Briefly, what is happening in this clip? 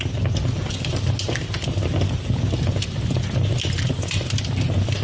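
Wood fire burning in a fireplace: irregular crackles and pops from the burning logs over a steady low rumble.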